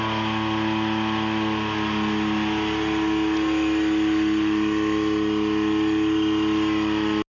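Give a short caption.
Can-Am Maverick X3 Max Turbo RR's turbocharged three-cylinder engine running steadily while it warms up on a hub dyno. It breathes through a cat-delete exhaust.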